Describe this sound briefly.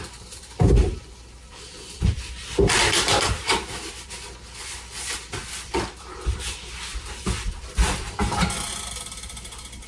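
Kitchen handling noises: a few scattered knocks and clatters.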